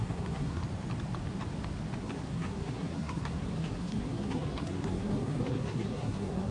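Horse's hooves clip-clopping on asphalt, several light clicks a second, over a low steady rumble.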